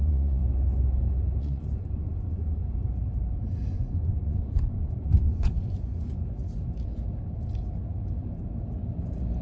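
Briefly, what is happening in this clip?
Low rumble of a car driving, heard from inside the cabin: engine and tyre noise that swells and eases as the car winds along the road, with a few light knocks.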